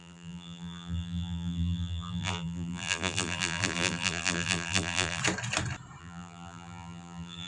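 Domestic sewing machine stitching one short run of about three seconds, starting about two and a half seconds in: a rapid, even ticking of needle strokes that stops suddenly. A single click comes just before it.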